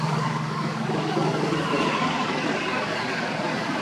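A motor vehicle's engine running over steady outdoor background noise, its low hum fading out about one and a half seconds in.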